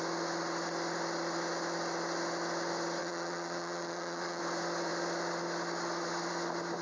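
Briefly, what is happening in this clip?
Towing motorboat's engine running steadily under way, an even drone with a dense rush of wake water and wind over it.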